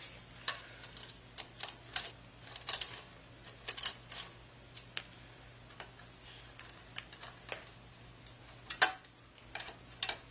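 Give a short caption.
Scattered light metal clicks and taps as a bolt is worked through a metal shark fin and screwed by hand into a rivet nut in a motorcycle swing arm.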